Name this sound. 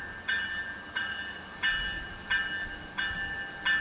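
train bell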